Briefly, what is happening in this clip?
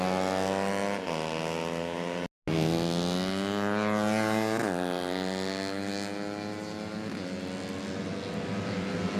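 Four-stroke racing motorcycles with bored-up 130cc engines passing at full throttle.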